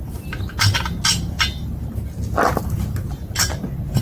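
Hands working a TPMS sensor free from inside a broken-down tire on a steel wheel: scattered clicks and knocks of rubber and metal, with about five sharper ones standing out.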